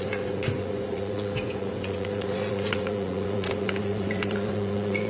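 Metal kitchen tongs clicking against the pot and against each other as braised lamb shanks are lifted out of the sauce: a dozen or so light, scattered clicks over a steady low hum.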